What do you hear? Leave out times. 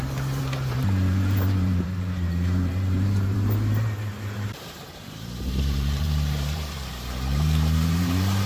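Jeep Wrangler Unlimited Rubicon's V6 engine running under load at a steady pitch that shifts in steps.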